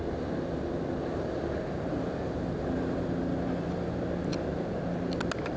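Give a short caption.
MS Oosterdam cruise ship passing close by.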